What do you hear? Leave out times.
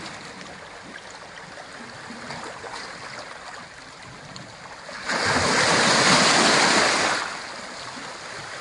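Small sea waves washing in over rocks and a pebble beach.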